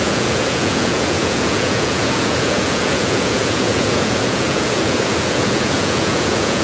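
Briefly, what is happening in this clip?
Steady rush of river water pouring over rock cascades and a waterfall, an even, unbroken roar of moving water.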